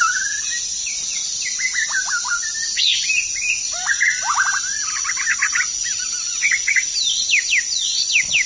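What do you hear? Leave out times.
A songbird singing a varied string of whistled phrases and quick note runs, phrase after phrase with short gaps, over a steady high-pitched drone.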